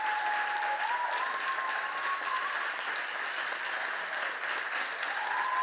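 Audience applauding steadily, with one long held cheer over the clapping in the first half.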